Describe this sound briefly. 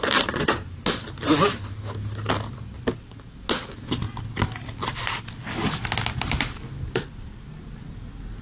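Cardboard sleeve and clear plastic case of a colored pencil set being handled: irregular bursts of rustling and scraping with several sharp plastic clicks.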